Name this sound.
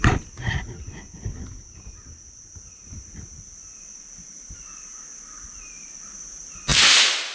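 gunshot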